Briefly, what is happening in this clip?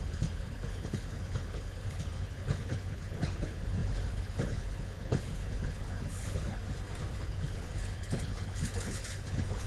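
Indian Railways passenger coaches rolling out of a station on parallel tracks: wheels clicking over rail joints and points over a steady low rumble.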